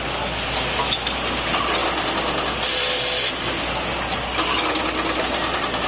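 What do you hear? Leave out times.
Electromechanical telephone-exchange switching equipment working: rotary selector switches and relays clattering and ratcheting in rapid runs of even clicks, over a steady low hum.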